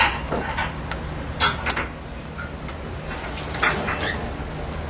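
A utensil clinks and scrapes against a hammered aluminium pan while broth is scooped out for tasting: sharp knocks just after the start, around two seconds in and again about four seconds in, over the steady bubbling of a simmering pot.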